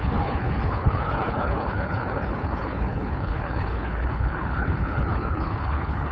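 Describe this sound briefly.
Steady road traffic noise from passing cars, with a siren wailing slowly up and down over it.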